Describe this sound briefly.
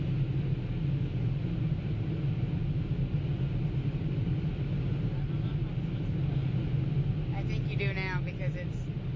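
Steady low rumble heard inside a car's cabin.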